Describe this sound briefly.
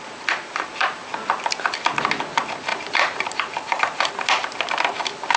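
Irregular light clicking and crackling of wires and plastic connectors being handled and pulled inside a motorcycle headlight shell.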